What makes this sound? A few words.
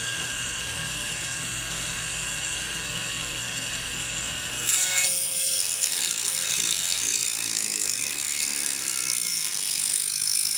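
rotary tool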